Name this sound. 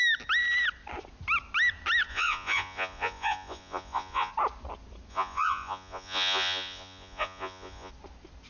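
puppy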